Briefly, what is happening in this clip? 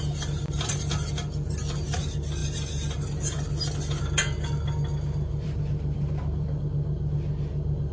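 Cooking in a pan: a utensil clinking and scraping against the pan at irregular intervals over a faint sizzle of frying food.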